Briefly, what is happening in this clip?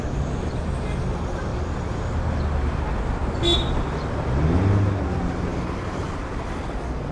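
Road traffic on a busy city avenue.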